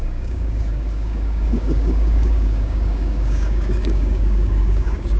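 Steady low rumble of a van's engine and tyres heard from inside the cab while it drives slowly.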